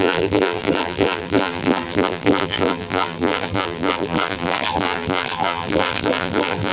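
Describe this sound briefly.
Close-miked chewing of a mouthful of tobiko fish roe.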